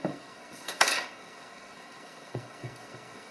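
Small tools and containers being handled and set down on a wooden workbench: a couple of light knocks, a sharp clink about a second in, then a few soft taps.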